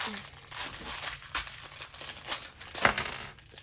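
Foil blind-box toy packets crinkling and rustling as they are handled and torn open, with a sharp click about three seconds in. The handling quietens near the end.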